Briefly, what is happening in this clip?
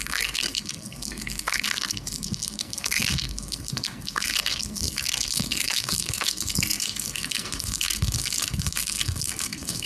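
Wet, soapy hands rubbing close to the ears of a 3Dio binaural microphone, making many small crackling, popping and squelching sounds.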